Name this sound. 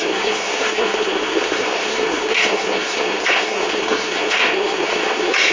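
clicks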